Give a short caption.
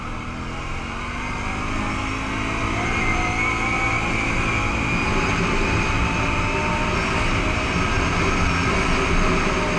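Can-Am ATV engine running as the quad pulls away and rides a dirt trail, its pitch rising and falling with the throttle over a low rumble.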